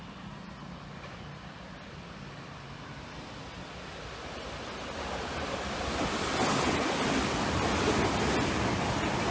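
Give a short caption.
Keikyu express train passing through a station at high speed without stopping.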